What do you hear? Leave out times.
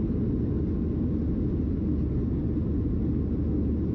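Steady low rumble of cabin noise inside a Boeing 737-800 in flight: the CFM56 engines and the airflow over the fuselage, heard from a window seat, unchanging throughout.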